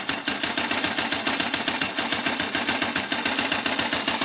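Air-cooled single-cylinder motorcycle engine running with a very hard knock from inside it, an even rapid rhythm of about ten knocks a second: a serious internal engine fault whose cause has not yet been found.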